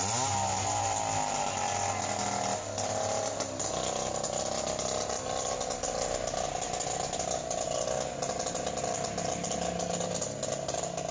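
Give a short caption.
Two-stroke chainsaw running at a rough idle.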